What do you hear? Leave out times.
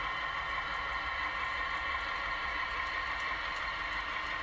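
Model railroad freight train of covered hoppers rolling steadily across a truss bridge.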